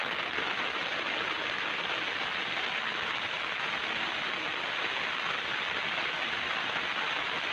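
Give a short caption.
Steady rain falling on dense garden shrubs and their leaves: an even, unbroken hiss.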